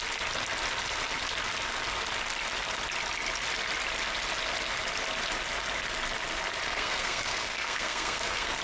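Batter-coated potato pieces deep-frying in hot oil: a steady sizzle full of small crackles and pops.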